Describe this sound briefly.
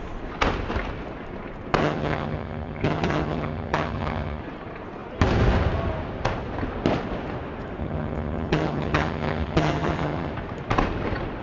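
Aerial firework shells bursting in quick succession, many booms close together, each trailing off in an echo.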